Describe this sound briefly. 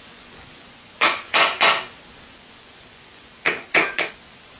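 Hammer striking a cheap wood chisel wedged behind a collar on a milling machine's lead screw, driving it to loosen the collar.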